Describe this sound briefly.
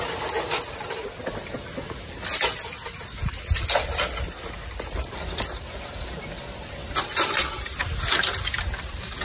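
Scattered light knocks, clicks and rustling at an irregular pace.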